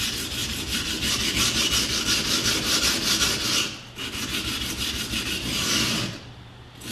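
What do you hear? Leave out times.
Yu Kurosaki Shizuku R2-steel chef knife being ground on a wet coarse Naniwa Traditional #220 whetstone.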